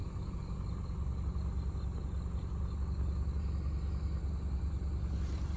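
Low steady rumble of an idling car engine, under a faint, steady high chorus of insects. Two short clicks near the end.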